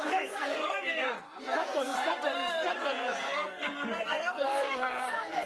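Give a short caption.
Several people talking at once, a crowd's overlapping chatter with no single voice standing out.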